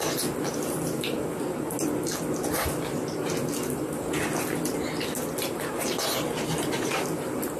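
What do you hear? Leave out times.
Soft, wet squishing of a hand mashing and mixing khichuri on a clay plate, with closed-mouth chewing and a few short clicks, over a steady low hum.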